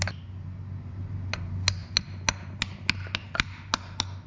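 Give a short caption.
A claw hammer tapping repeatedly on a heavy-duty truck starter's steel mounting plate, working the spacer plate loose so it can go onto the new starter.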